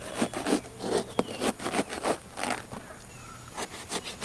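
Knife sawing back and forth through the thick rind of a large pomelo: a run of short scraping strokes, about three a second, with a brief pause about three seconds in.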